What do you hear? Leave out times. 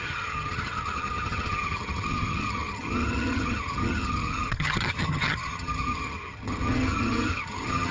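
Dirt bike engine running close to the microphone, its pitch rising and falling again and again with the throttle.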